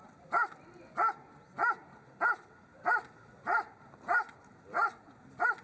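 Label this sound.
dog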